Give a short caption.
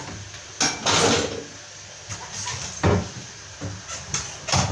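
Irregular light knocks and clatter of plates being handled on a kitchen counter as orange segments are picked up and laid on top of a cake.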